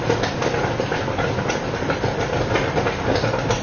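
Steady background noise with a few faint clicks scattered through it.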